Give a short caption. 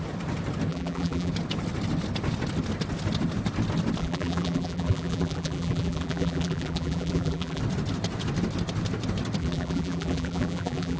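Automatic car wash machine working over a car, heard from inside the cabin: a steady rumbling rush of noise.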